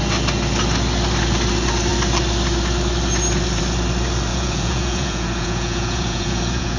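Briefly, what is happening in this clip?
Large farm tractor's diesel engine running steadily under load while pulling a multi-furrow reversible plough.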